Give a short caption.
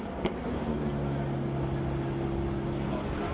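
Jaguar F-Type sports car engines idling in a queue, a steady low hum with several held tones.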